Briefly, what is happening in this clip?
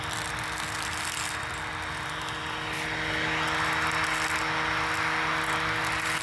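Hard-drive spindle motor spinning a lawnmower blade at about 7,200 RPM, a steady whirring hum over grass.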